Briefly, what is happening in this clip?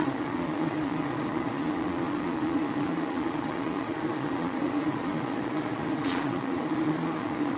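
A steady machine hum, even in pitch and level throughout.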